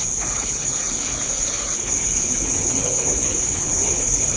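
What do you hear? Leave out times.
Crickets chirping in a steady, high-pitched chorus with a fast, even pulse.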